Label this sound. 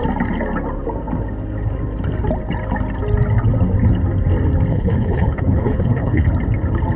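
air bubbles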